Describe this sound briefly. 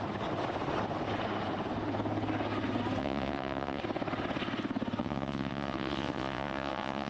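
Aérospatiale AS332 M1 Super Puma, a twin-turboshaft military helicopter, flying overhead: continuous loud rotor and turbine noise.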